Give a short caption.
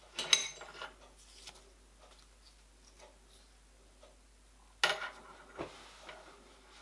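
Stainless steel bar stock clinking and knocking against a steel machine vise as it is handled. There are three sharp metallic knocks.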